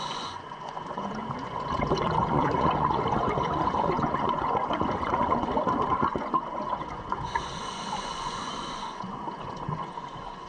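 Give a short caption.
Scuba diver breathing underwater through a regulator.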